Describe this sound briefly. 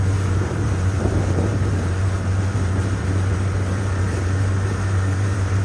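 Outboard motor on a Gheenoe running at a steady cruising speed, a constant low drone that holds the same pitch and level throughout.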